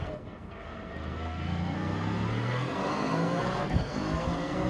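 Toyota GR Yaris's 1.6-litre turbocharged three-cylinder engine under full-throttle acceleration, heard from inside the cabin, its revs climbing steadily. About four seconds in, a sharp clunk as the sequential gearbox upshifts, and the revs drop and start rising again.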